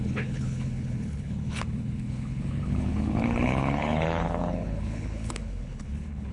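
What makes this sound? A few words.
car engine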